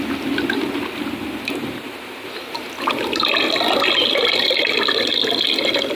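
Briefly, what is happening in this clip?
Water splashing and trickling as small anchovies are rinsed in a plastic pot dipped in a stream.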